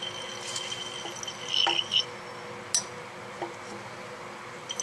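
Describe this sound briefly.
Sodium hydroxide solution running from a burette into a glass Erlenmeyer flask as it is swirled, a thin steady ringing tone with quick glassy ticks.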